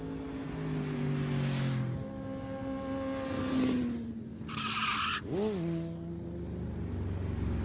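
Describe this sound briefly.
Several sport bike engines running as the group approaches, their pitches rising and falling under the throttle.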